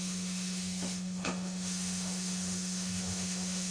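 Grated beetroot sizzling as it fries and is stirred with a wooden spatula in a metal kadai, with one sharp knock of the spatula on the pan about one and a half seconds in. A steady low hum runs underneath.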